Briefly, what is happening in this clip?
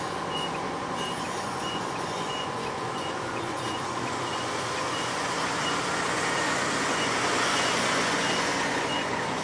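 Heavy construction vehicles working on a roadbed: a steady string of short reversing-alarm beeps over running diesel engines.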